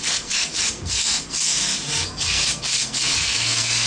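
Aerosol parts cleaner spraying, flushing old oil out of a camshaft phaser. It comes as a quick run of short hissing bursts, then longer sprays with brief breaks.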